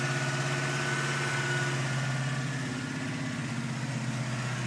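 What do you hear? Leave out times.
Carbureted 302 (5.0 L) small-block Ford V8 running at a steady idle through long-tube headers and Flowmaster mufflers, shortly after its first start following a conversion from fuel injection.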